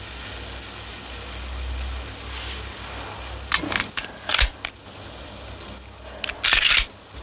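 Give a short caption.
Carbonated cola fizzing in a toilet bowl: a steady soft hiss of foam bubbles popping, which slowly fades as the foam settles.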